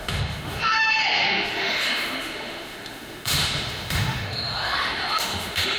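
Volleyball thuds and one sharp smack of the ball being hit a little past halfway, with players' high-pitched shouts ringing in a gym.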